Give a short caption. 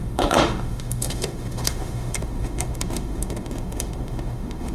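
Metal keys and bars of a 1920s Monroe Model K mechanical calculator's keyboard clicking and clinking as they are handled and fitted together.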